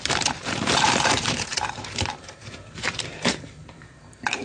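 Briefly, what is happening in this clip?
Plastic bag crinkling and rustling in irregular bursts as hemp flower buds are shaken out of it onto a plate.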